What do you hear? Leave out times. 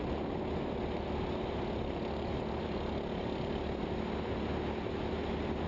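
Go-kart engine heard from on board, running continuously at speed. Its pitch rises and falls as the kart accelerates down the straights and slows for the corners, over a constant rush of noise.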